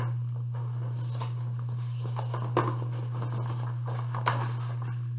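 Pages of a large paper picture book being turned and handled: a few soft paper rustles and taps over a steady low hum.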